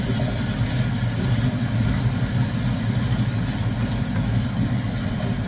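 Chopped vegetables and butter beans cooking in a stainless steel pan on a gas hob and being stirred, heard as a steady low hum with a light hiss over it.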